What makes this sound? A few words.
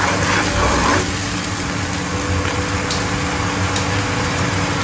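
frying oil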